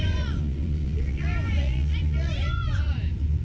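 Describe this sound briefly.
Riders' voices, indistinct chatter and long drawn-out squeals, over a steady low rumble on a Slingshot reverse-bungee ride.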